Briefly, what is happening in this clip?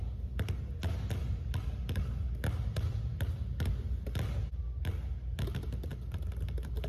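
Two basketballs dribbled rapidly on a hardwood gym floor, a fast, uneven patter of bounces over a steady low hum.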